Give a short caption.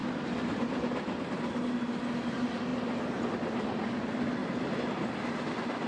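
GE ES44DC diesel locomotive leading a freight train, its engine and wheels growing louder as it approaches.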